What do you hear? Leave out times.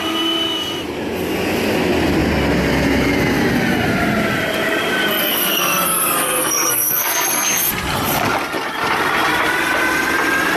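Garbage truck working.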